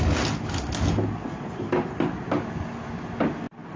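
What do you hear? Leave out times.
Cardboard packaging being handled: a corrugated shipping carton and a toy RC car's plastic-windowed box rustling, scraping and knocking irregularly as the box is pulled out and turned about.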